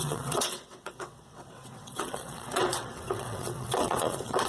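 Sharp clicks and clacks of plastic and metal parts being handled on a Brastemp washing machine's brake mechanism. There is one click about half a second in, another near three seconds, and a quick run of clicks near the end.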